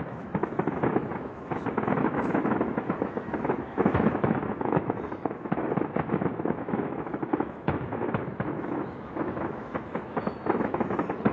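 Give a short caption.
Aerial fireworks display going off without a break: deep booms overlaid with rapid sharp cracks and crackle.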